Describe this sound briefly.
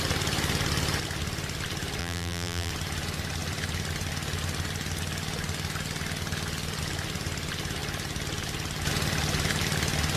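Small electric motor running steadily, turning a miniature belt-driven water pump: an even hum with a fast whir.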